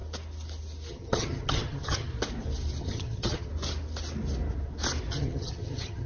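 A deck of cards being shuffled by hand for a card reading: a steady run of quick, irregular card clicks and riffles over a low hum.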